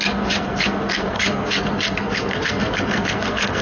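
Hand-twisted spice grinder grinding garlic, a fast scratchy rasp of about five strokes a second.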